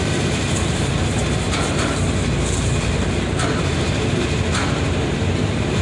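Cars driving aboard a car ferry over its steel loading ramp, under a steady low rumble, with a few faint clunks.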